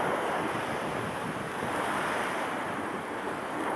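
Sea surf breaking on rocks and a stone seawall: a steady rush of waves.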